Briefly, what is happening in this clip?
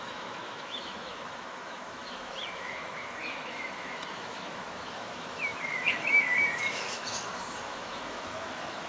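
Small songbirds chirping in three short bursts of quick twittering calls, with quieter stretches between.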